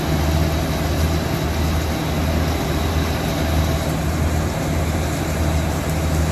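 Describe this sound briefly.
NSG 930 Deluxe combine harvester running steadily while harvesting: a steady, loud low engine hum with the noise of its belt-driven threshing machinery, heard up close.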